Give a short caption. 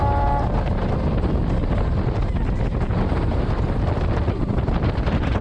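Open speedboat running at high speed: wind buffets the microphone over the rush of spray and engine noise.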